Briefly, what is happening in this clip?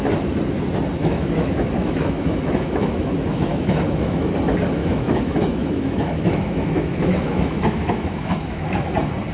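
Passenger train of stainless-steel coaches rolling past close by, a steady rumble with wheels clicking over the rail joints. There are a few brief, faint high wheel squeals.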